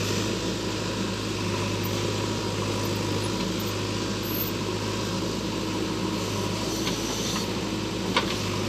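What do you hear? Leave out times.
JCB 3DX backhoe loader's diesel engine running steadily, with a few scattered knocks and clatters.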